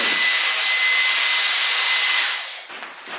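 Cordless stick vacuum cleaner running: a loud rush of air with a steady high whine from the motor, switched off about two and a half seconds in and winding down.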